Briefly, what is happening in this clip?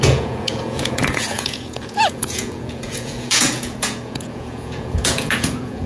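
Scattered clicks, knocks and rustles from handling: small objects being moved and put away while the phone is carried, over a steady low hum.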